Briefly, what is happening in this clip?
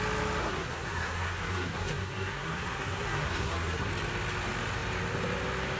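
Massey Ferguson 260 turbo tractor's diesel engine running hard under heavy load, pulling a log-laden trolley.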